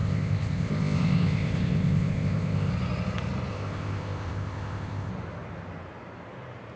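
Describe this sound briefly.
Bugatti Veyron's quad-turbocharged W16 engine.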